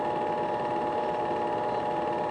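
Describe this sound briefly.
Super 8 film projector running: a steady mechanical whir with a constant pitched hum that stays unchanged throughout.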